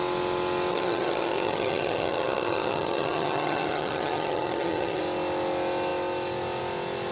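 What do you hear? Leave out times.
Air compressor running steadily for a paint spray gun, its hum wavering slowly, with a steady hiss of compressed air over it.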